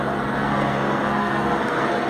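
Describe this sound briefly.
Police helicopter circling, its rotor and engine giving a steady, even drone with a low hum.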